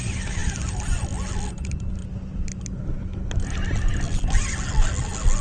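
Spinning reel's drag buzzing as a hooked stingray runs and strips line off the spool, thinning out for a couple of seconds in the middle before picking up again.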